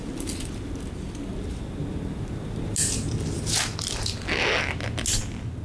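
Umbrella being pushed open by hand. Its canopy rustles and its frame gives a few sharp clicks, starting about halfway in.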